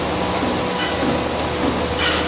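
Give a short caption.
Treadmill running with a steady whine and low hum, under the regular thud of walking footsteps on the moving belt, and a few faint clicks.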